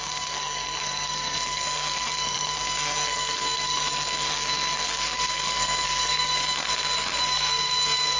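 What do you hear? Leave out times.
Electromagnetic interference from a wifi router, picked up by a telephone pickup coil: a dense, fast-pulsing static buzz over several steady whining tones.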